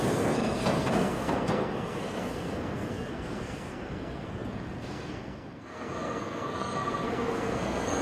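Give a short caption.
New York City Subway train running past in the IRT 7th Avenue line tunnel.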